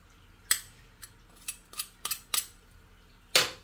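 Garlic cloves being crushed: a string of about eight sharp, irregular clicks and snaps, the loudest two close together near the end.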